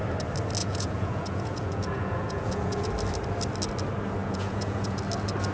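Steady low hum with light, irregular ticking clicks over it, several a second.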